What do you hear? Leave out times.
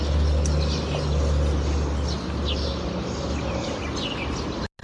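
Outdoor ambience: a steady low rumble with scattered short bird chirps.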